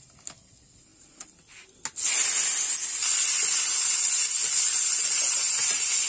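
Boiled, drained kharkon (ghetkol) stalks hitting hot oil in an aluminium wok: after a few faint clicks, a loud, steady sizzle starts suddenly about two seconds in and keeps going as the stalks are stirred, the sound of wet vegetables frying in oil tempered with nigella seeds.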